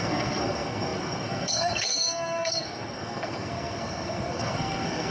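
Diesel-electric locomotive idling while it couples onto a train's carriages. About one and a half seconds in there is a sharp metallic clank with a brief ringing tone, lasting under a second.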